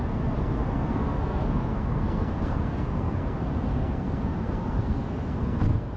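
City street traffic noise, a steady rumble of passing cars, with a single sharp knock near the end.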